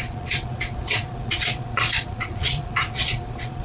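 A 4-inch metal joint knife scraping over chalk paint on a dresser drawer front, smoothing it so no drag marks are left. Short, quick strokes, about two or three a second.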